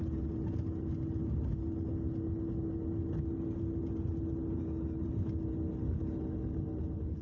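An engine running steadily: a low rumble with a constant hum, fading in at the start and out near the end.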